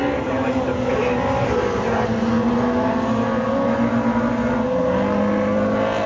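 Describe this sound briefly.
A pack of dwarf race cars lapping a dirt oval. Several high-revving engines overlap, their pitch repeatedly rising and falling as the cars accelerate and back off.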